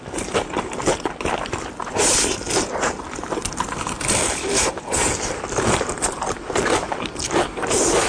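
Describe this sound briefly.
Close-miked crunching and chewing of deep-fried skewered food, mukbang-style, with repeated crackly crunches through the whole stretch.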